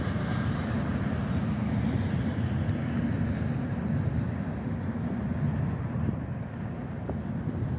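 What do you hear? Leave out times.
Freight train cars rolling past close by.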